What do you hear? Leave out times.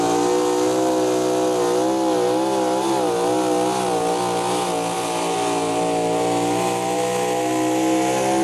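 Super Stock two-wheel-drive pulling truck's engine at full throttle, dragging a weight-transfer sled. Its high, steady note wavers up and down as the truck hops along the track.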